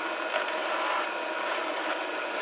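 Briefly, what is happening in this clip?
Benchtop drill press running, with a steel ball-peen hammer head pressed against the attachment spinning in its chuck: a steady abrasive scraping over the motor's hum as the rust is stripped off the head.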